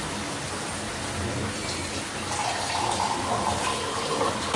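Water running from a tap into a steel tumbler, followed by a sharp knock near the end.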